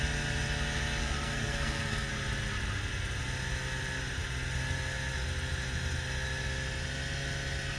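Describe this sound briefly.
Arctic Cat Bearcat XT570 snowmobile engine running at a steady cruise, with the track rumbling underneath.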